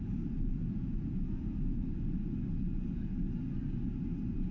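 Steady low rumble inside the cabin of an airliner taxiing across the airfield.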